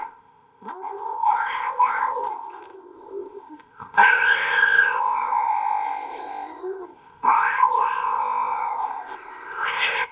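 Domestic cat yowling: a short call at the start, then three long drawn-out yowls of about three seconds each with brief pauses between them, and another starting near the end.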